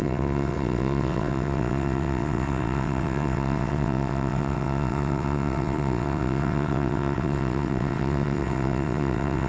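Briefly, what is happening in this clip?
Helicopter engine and rotor running steadily as the helicopter descends to land: a loud, even drone with a constant whine held over it.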